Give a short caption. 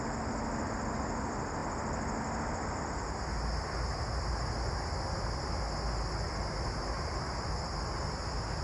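Steady chorus of crickets and other singing insects: several high, continuous trills at different pitches layered together.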